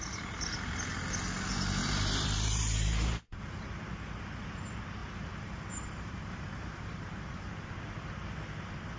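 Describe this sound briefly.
Road traffic.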